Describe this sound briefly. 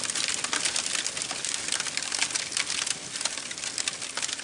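Wood fire in a fire pit crackling, with a steady scatter of irregular sharp pops and snaps.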